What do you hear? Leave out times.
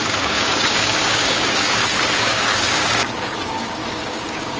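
Battered chicken pieces deep-frying in a cast-iron cauldron of hot oil: a steady, loud sizzle.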